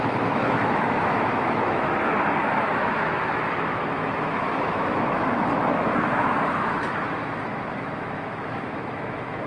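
Heavy-haulage truck pulling a multi-axle transport trailer slowly past: the steady noise of its engine and rolling tyres, dropping a little after about seven seconds.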